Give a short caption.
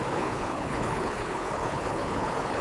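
Two trains passing at speed: the rush of the Vande Bharat electric train set going by on the adjacent track, over the running noise of the moving express.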